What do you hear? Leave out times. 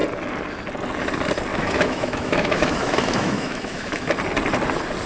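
Mountain bike riding down a dirt trail: tyres rolling and rattling over the rough ground, with the rear hub's freewheel ticking.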